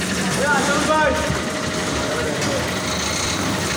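Bakery machinery running steadily with a mechanical hum. Voices call out briefly about a second in.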